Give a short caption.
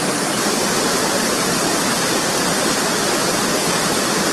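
Steady rush of running water, unbroken throughout, with a few short bird chirps over it.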